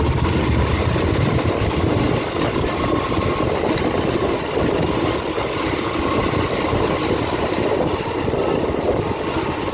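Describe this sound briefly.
Motorbike on the move, its engine running under a steady, heavy low rumble with no let-up.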